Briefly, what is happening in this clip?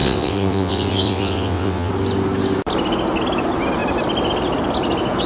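A flock of songbirds calling, evening grosbeaks among them: many short high chirps and call notes.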